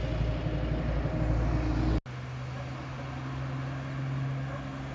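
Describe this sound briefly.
A small motor engine running steadily.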